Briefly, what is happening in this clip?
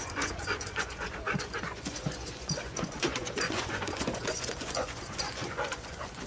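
Dogs panting and scuffling as they play.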